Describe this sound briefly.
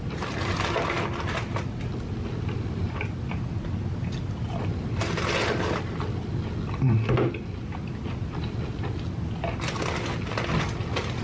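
Chewing and crunching of fried chicken nuggets, in about five bouts of crunchy bites separated by quieter chewing.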